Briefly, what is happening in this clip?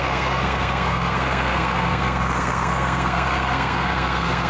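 John Deere 4440 tractor's six-cylinder diesel running steadily while pulling a working round baler, growing louder as the rig draws nearer.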